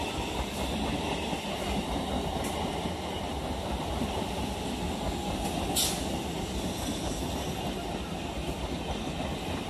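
Electric multiple-unit (EMU) local train rolling in on a nearby track and slowing to a stop: a steady rumble of wheels on rail with a faint squeal. A single sharp click comes about five and a half seconds in.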